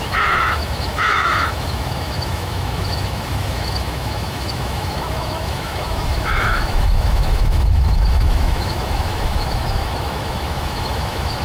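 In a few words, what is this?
crow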